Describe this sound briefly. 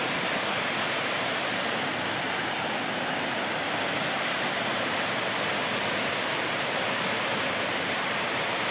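Waterfall.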